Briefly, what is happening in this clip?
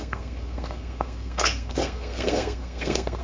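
Several short slurps and gulps of soup drunk straight from a bowl held to the mouth.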